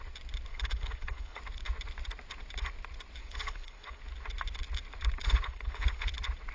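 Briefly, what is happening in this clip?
Wind buffeting the microphone of a helmet camera on a moving mountain bike, with tyres rolling over a dirt trail and many scattered clicks and rattles from the bike.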